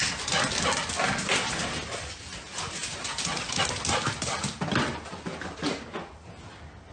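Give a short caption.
Dog whimpering and barking in irregular short bursts.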